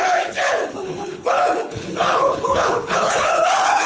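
Two men shouting together on stage in a run of long, loud cries without words, four in a row, each about a second long, the last rising in pitch.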